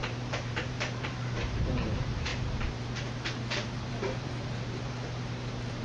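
Sandpaper wrapped around a wrench rubbed back and forth on a motorcycle drum brake's cam, smoothing its worn edge, the wear that keeps the brake from sliding back: a run of quiet, sharp scratching clicks, about three or four a second, that stops about four and a half seconds in.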